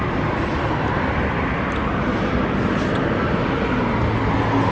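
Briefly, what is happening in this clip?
Steady wash of road traffic noise from vehicles on the street, holding at an even level for the whole stretch.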